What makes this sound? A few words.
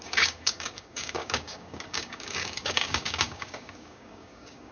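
clatter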